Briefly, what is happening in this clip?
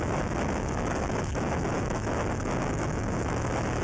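Very loud, steady wind rushing over the microphone of a camera mounted on a motorcycle riding at speed, burying the engine and tyre sound beneath it.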